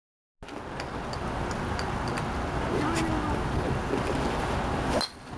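Steady outdoor background noise with faint distant voices, then one sharp, loud crack about five seconds in.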